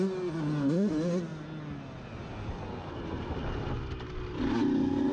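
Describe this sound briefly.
Two-stroke Honda CR dirt bike engine revving hard and dropping back over and over as the rider accelerates, shifts and rolls off around a motocross track, heard from on board.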